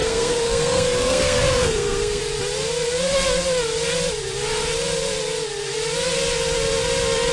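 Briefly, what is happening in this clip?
FPV quadcopter's electric motors and propellers whining continuously, the pitch rising and dipping over and over as the throttle changes.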